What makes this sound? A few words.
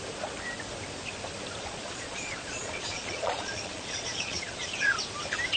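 birds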